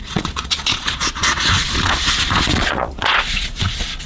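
Paper pages of a printed instruction booklet rustling and crinkling under the hands, with a louder swish a little after three seconds as a page is turned over.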